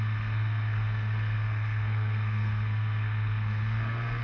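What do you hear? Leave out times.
RC model airplane's motor and propeller running at high throttle, a loud steady hum close to the nose-mounted camera.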